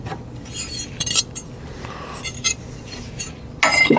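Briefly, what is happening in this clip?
Metal clinking and scraping as a steel shaft is handled in a bench vise.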